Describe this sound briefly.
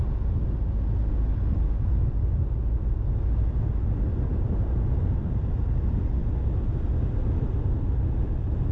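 A car driving slowly along a paved road, giving a steady low rumble of tyres and engine.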